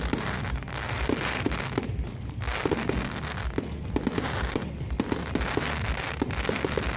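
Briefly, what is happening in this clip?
Fireworks display: aerial shells bursting overhead in rapid succession, with dense crackling made up of many sharp pops and bangs. It comes in waves with two brief lulls.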